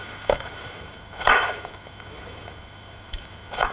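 Kitchen knife cutting strawberries against a cutting board: a faint tap, one sharp chop about one and a half seconds in, then two lighter taps near the end.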